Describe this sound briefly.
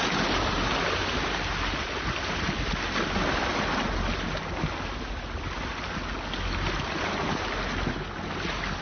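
Sea waves washing against a rocky shore, swelling and easing several times, with wind rumbling on the microphone.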